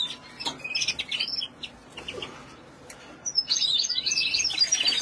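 Caged canaries and finches chirping and twittering in many short overlapping calls and trills. The singing is busy at first, thins to a lull in the middle and picks up again from about three and a half seconds in. A brief rustle sounds right at the start.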